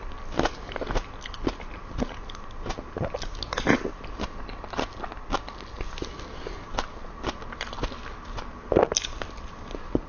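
Close-miked mouth sounds of a person eating soft whipped-cream cake: a run of wet mouth clicks and chewing, with the loudest bites about three and a half seconds in and near the end. A faint steady high hum lies underneath.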